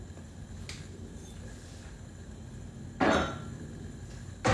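Two sharp clatters of kitchen things being handled, about a second and a half apart, the first one louder, each with a short ring after it.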